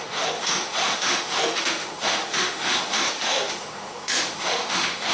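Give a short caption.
Hand-twisted salt and pepper mill grinding seasoning.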